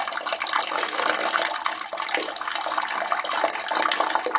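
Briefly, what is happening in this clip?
A man urinating into a toilet bowl.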